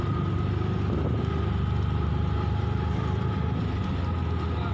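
Steady low engine rumble of the motor vehicle being ridden along a street, with a faint constant high whine running over it.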